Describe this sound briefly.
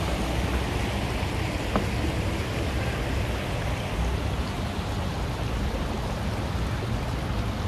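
Stream water rushing steadily, an even hiss of flowing water.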